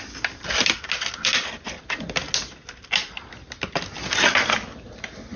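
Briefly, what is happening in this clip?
Plastic light cover and trim clicking and scraping as it is pried and worked free of its adhesive by hand: scattered sharp clicks with a few short scratchy rasps.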